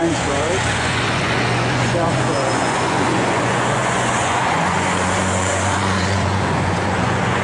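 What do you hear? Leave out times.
Busy multi-lane urban road traffic.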